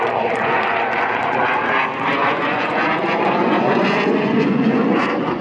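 Eurofighter Typhoon's twin EJ200 jet engines roaring steadily as the fighter flies an aerobatic display overhead.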